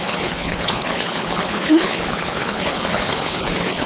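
Steady rain falling on a muddy dirt road and its puddles: an even hiss with scattered sharp ticks of single drops.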